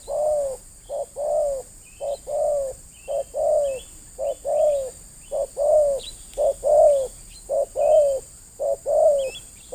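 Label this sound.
dove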